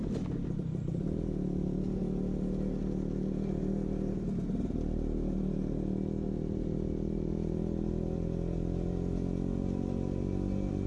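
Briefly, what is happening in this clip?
Vespa PX 150's single-cylinder two-stroke engine running through a DRC Victory racing exhaust. It holds a steady pitch, with engine speed dipping and rising slowly a few times.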